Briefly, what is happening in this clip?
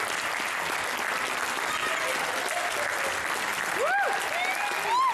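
Audience applauding steadily.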